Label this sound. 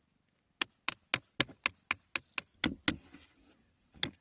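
hammer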